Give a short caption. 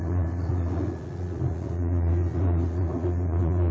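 Electric light-rail car running, heard from inside.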